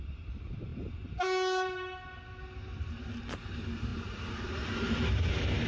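EN57AL "Aldona" electric multiple unit departing: one short horn blast about a second in, then the rumble of its motors and wheels growing louder as it pulls past close by.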